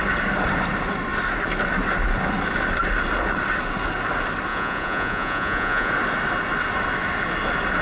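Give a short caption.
Surron Light Bee X electric dirt bike riding over rough, rocky desert track: a steady whine from the electric motor and drivetrain over tyre and wind noise, with a few knocks from the bumps.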